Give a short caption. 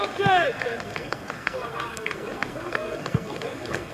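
Several voices shouting and calling out over each other in celebration of a goal.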